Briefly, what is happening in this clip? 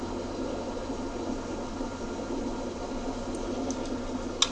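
Low steady room noise, a fan-like hiss and hum.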